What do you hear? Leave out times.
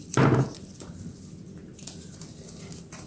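A sharp click.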